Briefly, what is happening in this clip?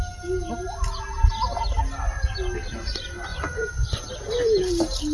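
Birds calling: a string of short, wavering low calls with thinner high chirps over them. A faint low rumble runs underneath.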